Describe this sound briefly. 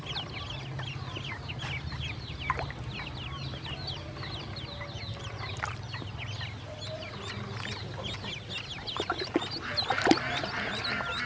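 Ducklings peeping.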